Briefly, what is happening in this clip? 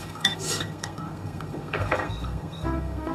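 Kitchen utensils clinking and scraping against dishes.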